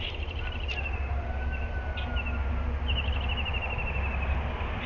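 A steady low rumble of wind on the microphone, with small birds calling over it: a few short high chirps, a thin whistled note, then a fast series of high chirps about two and a half seconds in.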